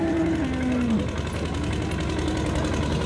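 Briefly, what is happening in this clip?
An engine running steadily under the general din.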